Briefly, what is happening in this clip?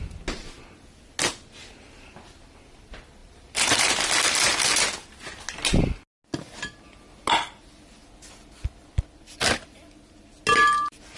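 Kitchen handling sounds.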